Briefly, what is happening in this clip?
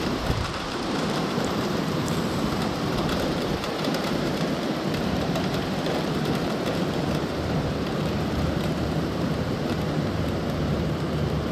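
Heavy downpour of rain mixed with hail hissing steadily on trees and surfaces, with a deep rumble underneath.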